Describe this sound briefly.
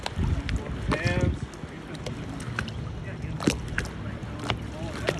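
Lake water lapping and gurgling in small waves.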